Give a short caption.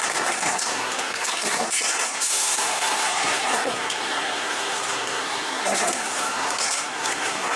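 MacDonald Johnston JP6 rear-loader compactor on a Scania 93M garbage truck crushing bulky household waste (a sofa and timber) in its hopper. Repeated sharp cracking and splintering of wood, with long squealing tones as the packer blade presses the load down.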